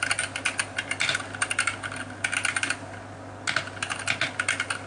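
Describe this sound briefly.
Typing on a 65% mechanical keyboard in a four-layer acrylic case.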